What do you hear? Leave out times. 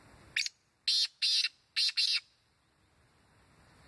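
Black francolin calling.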